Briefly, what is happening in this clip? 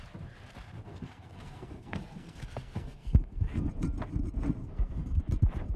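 A cloth microwaveable neck wrap rubbed and pushed over the microphone.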